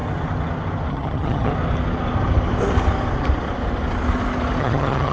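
Freightliner semi truck's diesel engine idling steadily.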